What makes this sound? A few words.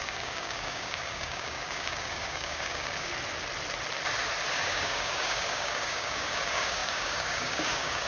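frying chicken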